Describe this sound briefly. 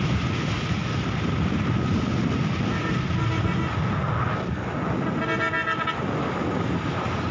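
Steady road and engine noise from a moving vehicle, mixed with wind.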